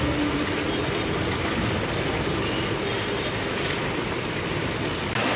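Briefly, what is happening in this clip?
Rain pouring steadily on a street and trees, a dense hiss.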